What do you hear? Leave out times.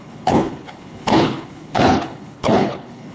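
Forge to Table steel cleaver chopping spiny dogfish into chunks, the blade striking through the flesh onto a plastic cutting board.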